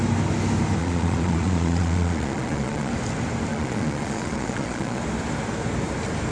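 Low, steady engine drone over a constant rushing noise; the drone drops away suddenly about two seconds in, leaving the rush.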